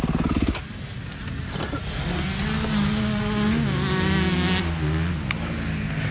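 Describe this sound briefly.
Motocross bike engine close to the camera.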